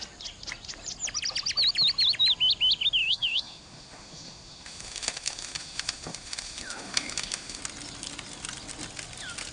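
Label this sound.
rooster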